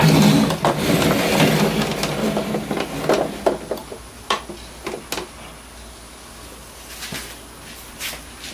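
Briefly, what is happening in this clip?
Hard plastic toy storage case holding die-cast toy cars being folded shut and handled.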